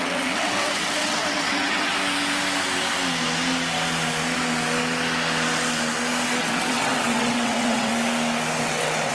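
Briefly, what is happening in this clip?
Turbocharged diesel engine of a 10,000 lb Pro Stock pulling tractor running at full throttle under load as it drags the weight-transfer sled, its note holding nearly steady with a few small drops in pitch.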